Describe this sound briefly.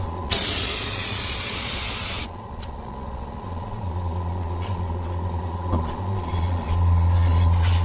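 Gravity-feed paint spray gun spraying epoxy primer in repeated trigger pulls, each a burst of air hiss. Most pulls are short.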